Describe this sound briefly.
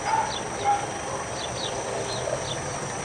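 Paint pony cantering and jumping on sand arena footing: hoofbeats over a steady outdoor hiss.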